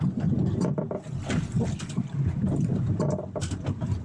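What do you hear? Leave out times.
Fast-forwarded on-deck audio of a wahoo being fought from an anchored boat.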